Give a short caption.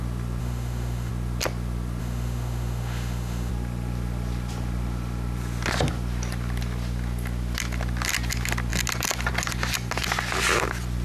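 Camera handling noise.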